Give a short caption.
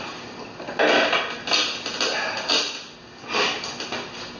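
Knocks, scrapes and clatter as a Honda HRA214 lawn mower is tipped onto its side and a plastic tub is set under its engine to catch the draining oil.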